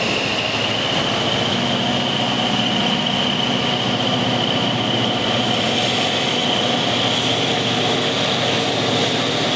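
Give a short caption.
Slovenian class 664 diesel locomotive under power, its engine loud.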